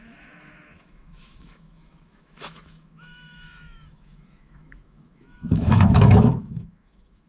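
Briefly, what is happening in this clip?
Rough stones knocking and grating as they are lifted and set into a dry-stone wall.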